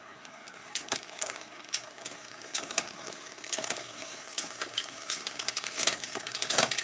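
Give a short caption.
Bicycle drivetrain running as the rear wheel spins.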